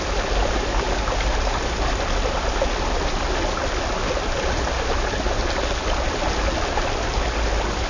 Just a waterfall
stream, flow